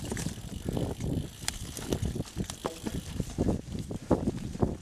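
Mountain bike riding fast down a dirt trail covered in leaf litter: the tyres run over the ground with a steady rumble, and the bike rattles with many irregular knocks and clicks over the bumps.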